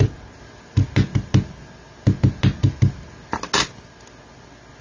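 Clear polymer tree stamp on an acrylic block being inked: the dye ink pad and the stamp tapped together, several quick dull taps in three or four short groups. A sharper click comes a little before 4 seconds in, and then the tapping stops.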